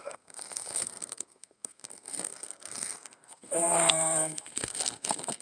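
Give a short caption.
Plastic wrapping and bubble wrap crinkling and rustling as items are dug out of a packed cardboard box.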